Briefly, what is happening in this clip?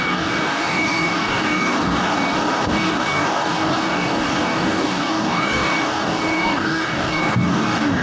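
Altus AL 767 7.2-volt cordless handheld vacuum cleaner running steadily, a constant whine over rushing air.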